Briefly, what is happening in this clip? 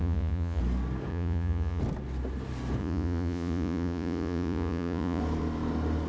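Outboard motor running at speed on a small aluminium boat underway, under a rush of wind and water noise.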